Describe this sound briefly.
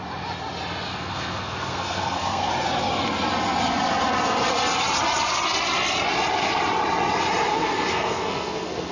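Black Mamba microturbine of a Feibao Mirage F1 model jet, flying past with a rushing jet roar.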